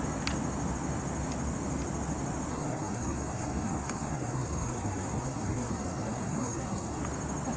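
A steady, high-pitched chorus of trilling insects, typical of crickets, over a constant low outdoor rumble, with a few faint ticks.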